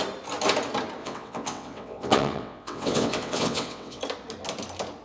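Parts and tools being handled and moved: uneven clattering and rustling with many sharp clicks, loudest about two seconds in.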